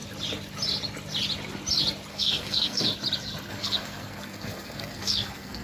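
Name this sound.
birds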